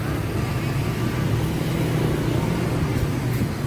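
City street traffic: car and motorbike engines running steadily as vehicles move along the road.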